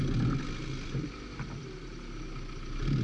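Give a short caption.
Toyota Corolla's engine accelerating hard and easing off over and over.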